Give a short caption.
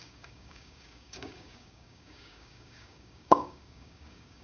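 Hands slapping and knocking on a plastic playpen gate panel.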